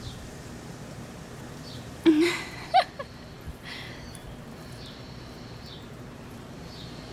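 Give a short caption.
Outdoor background.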